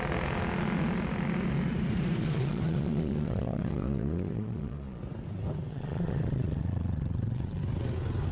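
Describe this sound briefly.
Motor traffic on a road.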